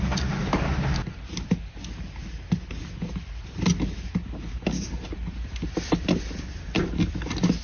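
Scattered clicks and taps of a screwdriver working the ground screw of a GFCI outlet and handling the copper ground wire, with two louder knocks about four and seven seconds in. A low hum stops about a second in.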